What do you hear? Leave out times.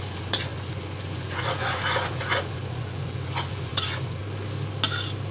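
A steel spoon stirring and scraping sliced onions and chili-spiced masala frying in mustard oil.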